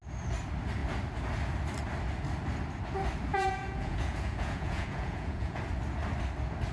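Vintage New York City subway train pulling into an elevated station, its wheels making a steady rumble on the rails. Its horn gives two short toots about three seconds in.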